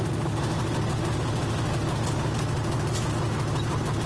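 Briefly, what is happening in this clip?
Piper Pawnee PA-25's piston engine and propeller droning loudly inside the cockpit.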